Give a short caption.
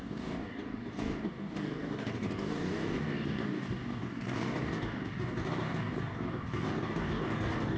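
Montesa 260 trials bike's freshly rebuilt two-stroke engine running as the bike is ridden, getting louder as it comes close.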